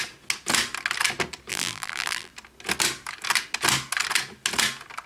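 Hard plastic clicks and clacks from a DX Desire Driver toy belt as the Boost Raise Buckle is fitted and worked, an irregular run of sharp clicks about two or three a second.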